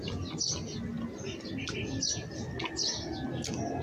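Small birds chirping over and over in the background, with a few sharp clicks and mouth noises from someone eating grilled milkfish with his fingers.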